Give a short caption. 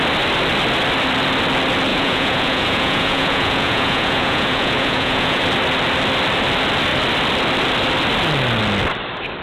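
Loud, steady rush of wind and propeller wash over a small camera on a Parkzone Radian electric glider under power, with the motor's faint steady hum underneath.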